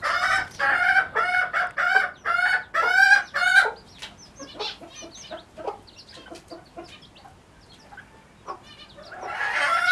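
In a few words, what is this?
chicken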